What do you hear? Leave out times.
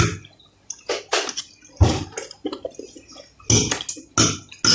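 A person chewing food close to the microphone.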